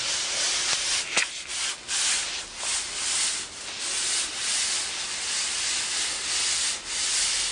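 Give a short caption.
Empty cardboard box scraping and sliding across the floor in uneven pushes as a crawling baby shoves it along.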